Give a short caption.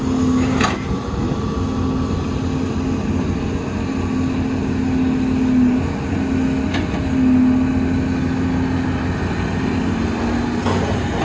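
Heavy diesel engines of an excavator and dump trucks running steadily, the engine note shifting a little as the machine works, with several sharp knocks and clanks.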